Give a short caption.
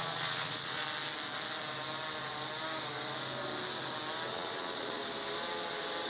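Quadcopter's electric motors and propellers whining in a descent under automatic landing. The pitch wavers up and down as the motor speeds are constantly adjusted.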